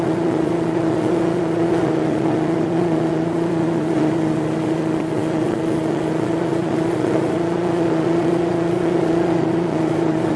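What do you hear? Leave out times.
Tow boat's engine running at a steady speed, an even hum that holds one pitch, over the rush of water from the wake.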